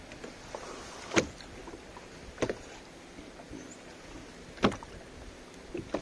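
A handful of sharp knocks and slaps on a plastic kayak's hull, about five spread over a few seconds, the second and fourth the loudest, with near silence between them.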